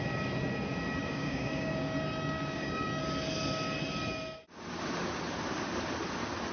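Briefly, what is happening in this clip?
Jet aircraft whine on an airport apron: a loud, steady sound of several held high tones over a low rumble.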